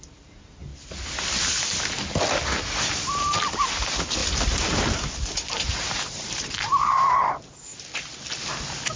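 Icelandic chickens foraging: a hen gives a short call about three seconds in and a longer, louder one near the end, over a rustling noise with a few sharp knocks.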